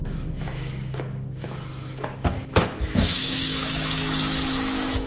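Tap water running into a drinking glass for about two seconds, after a few light knocks, cutting off suddenly near the end.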